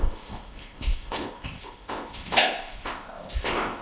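Indistinct, muffled voices mixed with footsteps and bumps on a bare wooden floor.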